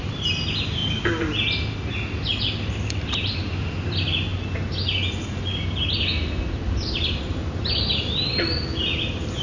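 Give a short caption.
Songbirds singing in a busy chorus, many short chirps and whistled notes overlapping without a break, over a faint low background rumble.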